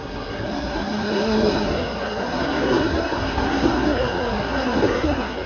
Sound effects > Vehicles
tram-samsung-13
tram, outside, tramway, vehicle